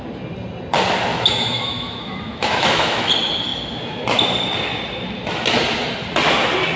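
Badminton rackets striking a shuttlecock in a doubles rally: about six sharp hits, roughly one a second, each echoing in the hall, with short high squeaks of shoes on the court between them.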